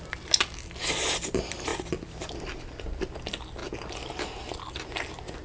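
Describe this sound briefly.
Close-miked biting and chewing of a nori-wrapped sushi burrito: wet mouth sounds with scattered sharp clicks and crunches throughout.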